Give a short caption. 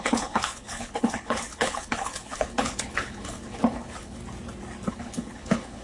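Wire whisk stirring thick, wet corn-pudding batter of cream-style corn and beaten eggs in a plastic bowl.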